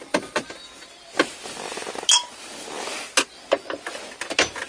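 A screwdriver working Phillips screws out of a plastic dash trim panel, heard as scattered light clicks and taps. The sharpest click, a little under halfway through, has a brief metallic ring.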